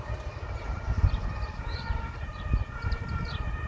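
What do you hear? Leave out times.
Two-tone emergency vehicle siren, alternating evenly between a high note and a lower note and growing louder, over a low outdoor rumble.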